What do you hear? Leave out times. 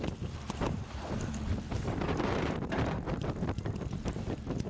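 Wind buffeting the microphone over the low rumble of a boat at sea, a steady rough noise with irregular small knocks.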